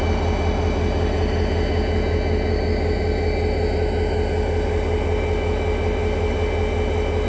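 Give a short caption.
Danish-built MZ class diesel-electric locomotive with an EMD 645 two-stroke diesel engine, standing and running steadily with a deep, even drone and a steady whine above it.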